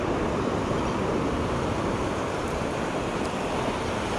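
Steady wash of ocean surf, with wind on the microphone.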